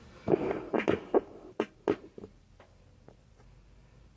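A quick run of light knocks and taps in a small, enclosed space, about ten in the first two seconds and a half, then quiet: handling noise from work going on close to the phone.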